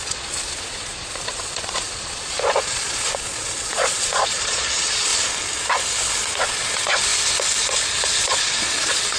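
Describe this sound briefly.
Diced bacon, sausage and onion sizzling steadily in a small Trangia storm-cooker pot.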